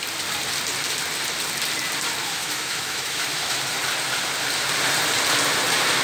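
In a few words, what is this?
rain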